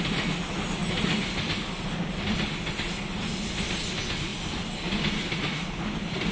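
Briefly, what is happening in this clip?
JR Freight EF210 electric locomotive passing.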